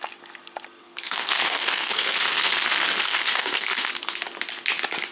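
Plastic bag of marshmallows crinkling as it is handled and turned over: a few soft crackles, then about a second and a half in a loud, dense crinkling for roughly three seconds, fading back into scattered crackles.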